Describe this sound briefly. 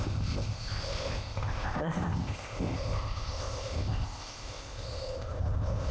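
Wind buffeting a bike-mounted camera microphone and tyres rolling fast over the track surface as a BMX bike is ridden around the track. A steady higher buzz runs under it and cuts out briefly a few times.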